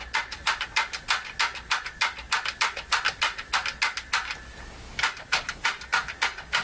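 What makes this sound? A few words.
push-button switch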